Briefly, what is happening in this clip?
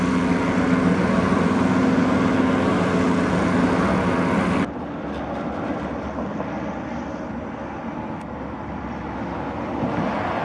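Goodyear Zeppelin NT airship Wingfoot Two running its engines and propellers on the ground: a steady hum with several held tones.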